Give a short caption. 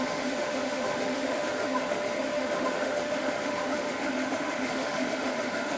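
An eight-colour dry offset cup printing machine running steadily: a constant mechanical drone with a few steady hum tones and a fast, even rattle over it.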